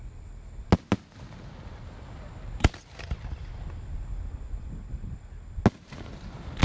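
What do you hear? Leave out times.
Fireworks going off.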